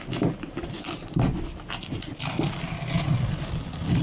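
Fingers picking at and peeling sticky paper framing tape off the edge of watercolour paper: faint, irregular scratches, crinkles and small clicks.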